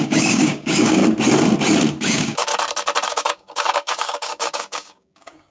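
Makita cordless drill driving a hole saw through the boxing wall, cutting hard for the first two and a half seconds, then a lighter, broken grinding as the saw finishes the cut, stopping about five seconds in.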